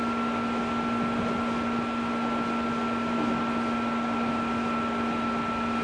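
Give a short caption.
Running sound inside a JR 205-series electric train's motor car.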